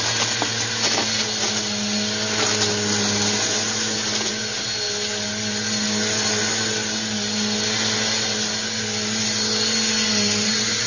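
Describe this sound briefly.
Bissell Purple Helix upright vacuum cleaner running steadily over carpet into a pile of lint: a low motor hum with a thin high whine over the rush of air.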